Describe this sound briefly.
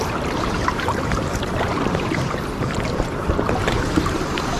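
Fast river current rushing steadily, with some wind on the microphone.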